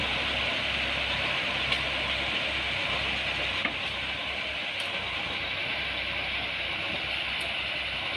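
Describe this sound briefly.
Diesel engine of a small crawler bulldozer running as the machine crawls down off the back of a flatbed truck, with a pulsing low rumble.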